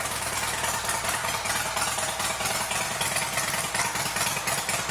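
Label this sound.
motorcycle engine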